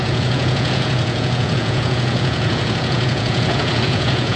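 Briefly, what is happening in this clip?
Diesel engine of a Hitachi 670 high-reach demolition excavator running steadily.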